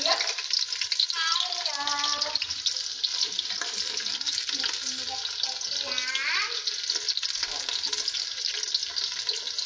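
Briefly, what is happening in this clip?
Sliced onions sizzling steadily in hot oil in a metal pot, stirred now and then with a steel ladle as they fry toward brown for a curry base.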